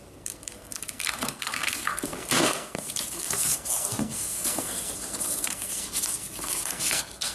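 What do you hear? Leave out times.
Cardboard box flaps and plastic wrapping being handled by hand: irregular crinkling and rustling.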